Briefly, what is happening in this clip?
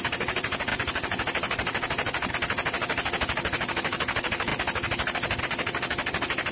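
Homemade 50-ton hydraulic press running steadily under load, with an even mechanical noise, as it forces a rust-seized packer wheel down its shaft.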